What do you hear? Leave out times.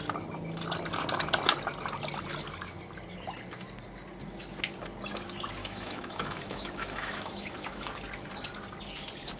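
Catfish splashing and slurping at the surface of a crowded plastic tub as they snap up feed pellets, a busy patter of small splashes and drips.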